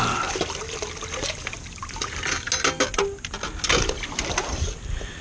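Water pouring and trickling from a perforated stainless-steel bait bucket lifted at the side of an inflatable dinghy. There is a brief falling tone right at the start, and a few sharp metallic clicks and knocks about three and four seconds in as the lid is handled and closed.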